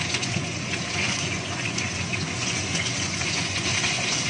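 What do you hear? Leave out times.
Pieces of shark frying in hot oil in a wok, a steady sizzle with light knocks as a wooden spatula turns them.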